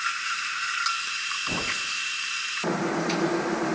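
Benchtop mill-drill running with a steady high whine and hiss while drilling a pin hole through a knife's handle scales, with one sharp click about a second in.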